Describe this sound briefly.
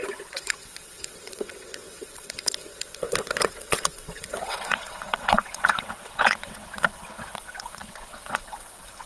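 Muffled underwater gurgling and water movement.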